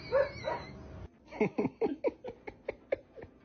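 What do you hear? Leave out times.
A dog whining in high, rising-and-falling cries.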